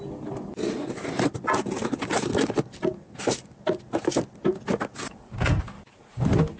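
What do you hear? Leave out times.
Handling noises: a run of sharp clicks and knocks with crunching, crinkling rustles, and a faint steady hum underneath at times.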